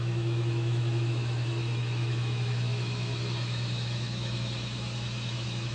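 Sampson SC-12 chop saw's 3 hp three-phase motor and 12-inch blade running steadily at full speed and spinning free, not cutting: a strong low hum under an even whirring hiss.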